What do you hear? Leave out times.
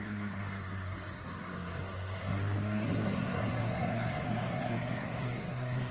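Fire engine's engine revving as it pulls away, its pitch climbing and dropping back several times as it shifts through the gears.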